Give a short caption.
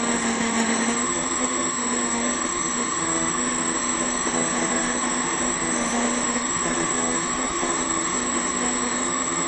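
Quadcopter's electric motors and propellers running steadily in a hover, heard from the onboard camera. A constant high-pitched whine sits over the motor hum, whose pitch wavers a little as the flight controller makes small throttle corrections.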